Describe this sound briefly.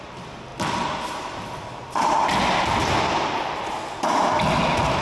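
Racquetball being played: the ball is struck by racquets and rebounds off the court walls in sharp, echoing smacks.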